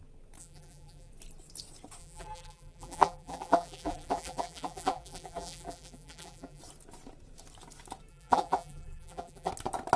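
A hand squishing and stirring thick gram-flour (besan) batter in a stainless-steel bowl: irregular wet squelches and slaps with light knocks against the bowl, coming in two spells of quicker mixing.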